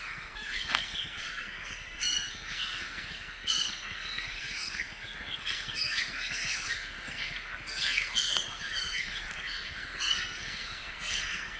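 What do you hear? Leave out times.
A continuous chorus of many birds chirping and calling, short high calls overlapping one another without a break.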